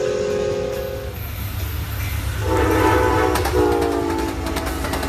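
Locomotive air horns sounding twice: a held chord that ends about a second in, then a second chord a little over a second later that drops in pitch as the train passes. Under both is the low rumble and clatter of a passing train.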